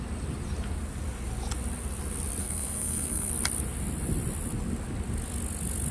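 Crickets in the field singing a high-pitched, steady trill that starts and stops in stretches of a couple of seconds, over a constant low rumble.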